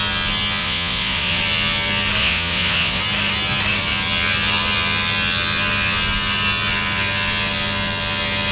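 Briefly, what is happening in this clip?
Electric hair clipper running with a steady buzz as it cuts a fringe of hair held out on a comb.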